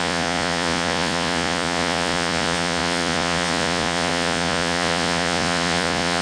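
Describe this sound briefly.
Heavy rain falling steadily on a corrugated metal roof, an even hiss with no letup.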